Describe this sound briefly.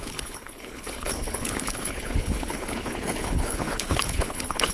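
Mountain bike rolling fast down a dry, rocky dirt trail: tyres on dirt and stones with a continual irregular clatter of knocks and rattles from the bike and its handlebar bags.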